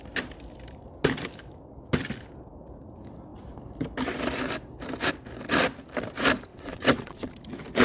Sound effects > Objects / House appliances
Someone shovelling snow.